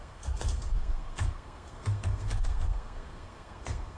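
Computer keyboard being typed on: faint keystroke clicks in several short bursts with pauses between them.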